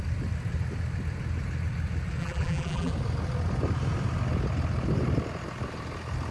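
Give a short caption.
A vehicle engine running steadily at a low, even idle.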